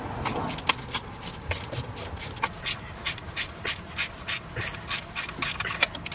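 Hand ratchet wrench clicking in short irregular runs, with light tool scraping, as bolts are backed out of the transmission's rear housing.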